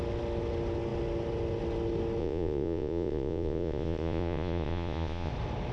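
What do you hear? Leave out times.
Yamaha YDS3's 250 cc two-stroke twin running under way on the road, mixed with heavy wind rush.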